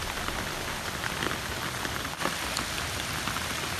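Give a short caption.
Steady monsoon rain falling on a puddle of standing water and on wet grass, a dense, even patter of drops.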